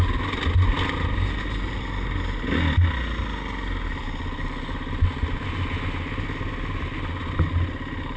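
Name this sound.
dirt bike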